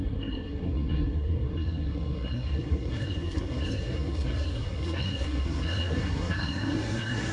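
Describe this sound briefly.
Amtrak diesel passenger locomotive approaching and pulling in alongside.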